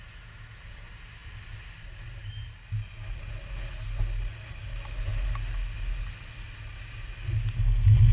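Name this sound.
forklift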